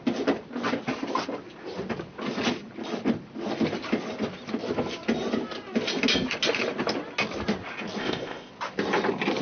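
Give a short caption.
Irregular small clicks and rattles of tools and metal hardware being handled.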